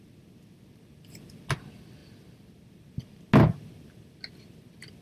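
Scattered clicks and knocks of small craft pieces being handled and set into a sardine tin. The loudest knock comes about three seconds in, with a few fainter ticks around it.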